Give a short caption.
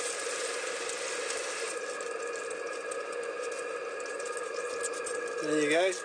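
Maxwell Hemmens Max 11 model steam engine and its boiler running on low steam pressure (about 30 psi): a steady hiss of live steam, with several sustained tones and rapid fine ticking throughout.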